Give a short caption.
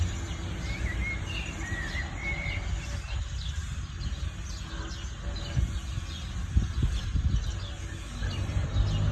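Short wavering bird calls, heard a few times over a steady low rumble.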